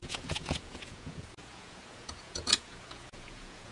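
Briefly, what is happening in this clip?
Screwdriver driving a screw down into a wooden base: faint scattered clicks and small knocks as the blade turns in the screw head.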